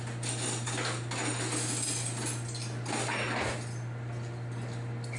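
Rummaging in a kitchen drawer for a fork: cutlery clinking and the drawer sliding, with a couple of louder knocks a little over halfway through.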